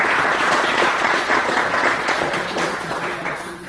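Audience applauding, a dense patter of hand claps that fades away near the end.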